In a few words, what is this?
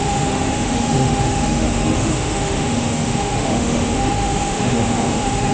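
machinery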